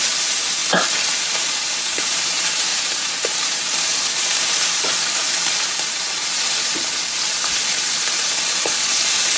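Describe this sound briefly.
Eye of round steaks searing in hot vegetable oil in a cast iron skillet: a steady sizzle.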